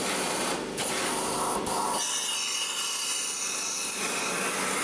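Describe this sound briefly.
Heater-core flush gun blasting compressed air mixed with water into the engine's cooling passages, a loud spraying hiss.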